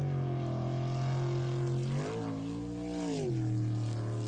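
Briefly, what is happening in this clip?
Unlimited-class sprint boat's engine running hard at high revs around the course.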